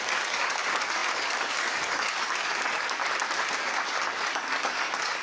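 Audience applauding, many hands clapping at once, steady throughout.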